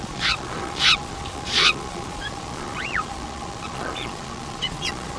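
Steller's jay calling: three short harsh calls in quick succession, a thin whistle that rises and falls about three seconds in, a few faint chips, and one more harsh call at the end.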